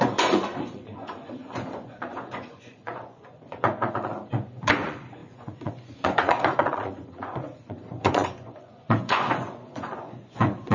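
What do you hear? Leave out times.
Table football in play: irregular sharp clacks and knocks of the ball being struck by the plastic figures and hitting the table walls, and of the rods banging, coming in quick runs of several hits.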